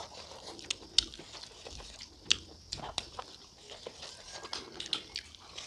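Two people eating smoked pork and rice with their hands, close to the microphone: irregular chewing, lip smacking and small clicks, with a few sharper bites.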